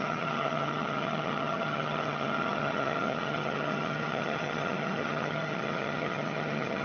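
American Pacemaker engine lathe running under power, its geared headstock giving a steady mechanical hum with several constant tones.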